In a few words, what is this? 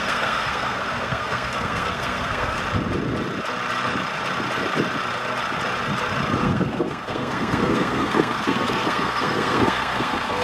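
moped engine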